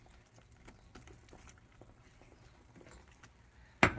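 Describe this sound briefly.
A metal spoon clinking and knocking against a saucepan while stirring shredded chicken into a creamy sauce.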